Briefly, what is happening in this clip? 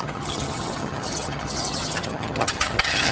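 Razor kick scooter rolling on pavement over steady street noise.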